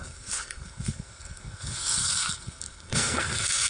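A Piromax Crash (PXP306) firecracker, a 1.2 g charge, goes off in shallow stream water about three seconds in: a single sharp bang.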